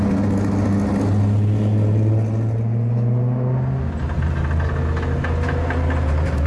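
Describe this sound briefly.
Race car engine at high load, its pitch repeatedly climbing under acceleration and dropping under braking and shifts.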